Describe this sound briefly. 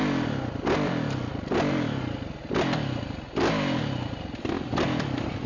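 Motocross bike engine at close range, revving up and down in quick succession with clattering knocks.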